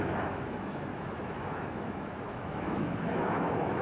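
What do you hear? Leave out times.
Jet noise from a United Express Embraer E-Jet regional jet's two wing-mounted turbofans at takeoff thrust as it rolls down the runway, lifts off and climbs away.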